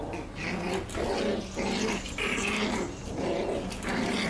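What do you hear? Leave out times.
Havanese puppies play-growling as they wrestle.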